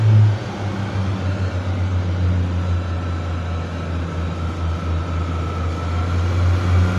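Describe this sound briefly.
Pacer diesel multiple unit pulling away from the platform.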